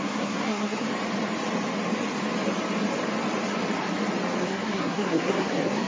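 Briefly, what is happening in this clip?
Jalebi batter sizzling as it is squeezed in spirals into hot oil in a kadai.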